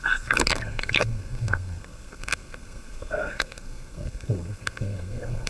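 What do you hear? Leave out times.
Water sloshing and gurgling around a waterproof camera held at the surface, with several louder splashes as it is moved in and out of the water.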